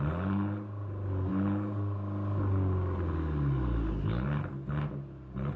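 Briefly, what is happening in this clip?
A 2014 Fiat 500L's 1.4-litre turbocharged four-cylinder runs through a straight-piped exhaust with the muffler and resonator removed.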